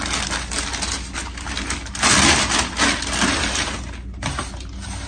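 Packaging wrap crinkling and rustling as it is handled and pulled off, with a louder rustle about two seconds in and softer handling toward the end.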